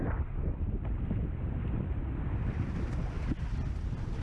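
Steady wind buffeting the microphone over water rushing and splashing past the hulls of a Hobie 16 catamaran under sail.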